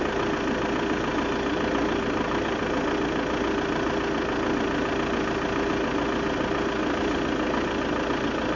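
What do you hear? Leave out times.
Level crossing's electric warning bells ringing steadily and without a break while the barriers are down, signalling an approaching train.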